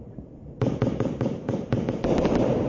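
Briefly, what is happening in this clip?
A 49-shot consumer firework cake firing, each shot a sharp bang with an echoing tail.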